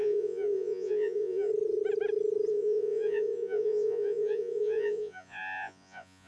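Barred buttonquail's low drumming call, a loud steady hum held until about five seconds in, with many short higher chirps over it. After a brief higher call, a series of short low hoots begins, about two to three a second.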